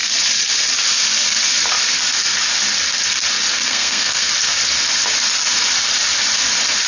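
Diced onion sizzling in hot oil in a nonstick frying pan: a steady frying hiss with small scattered crackles.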